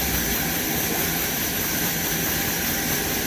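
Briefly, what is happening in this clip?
Horizontal band sawmill cutting lengthwise through a log.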